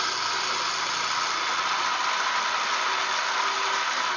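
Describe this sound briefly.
Homemade 12V DC drill press running steadily with a whine while the bit is drawn up out of a hole in a wooden strip.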